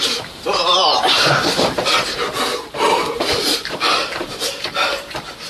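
People panting hard through the mouth after eating a hot chilli, quick repeated breaths to cool the burn, with a short wavering moan about half a second in.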